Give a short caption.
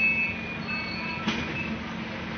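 Scania articulated city bus standing at a stop with its engine idling as a steady low hum.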